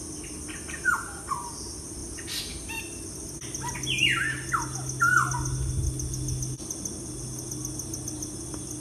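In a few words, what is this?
birds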